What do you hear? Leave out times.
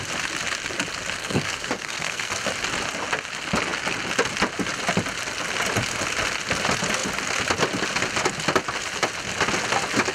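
Heavy hailstorm of golf-ball to tennis-ball sized hailstones: a dense, unbroken clatter of countless sharp impacts on the road and cars over a steady hiss.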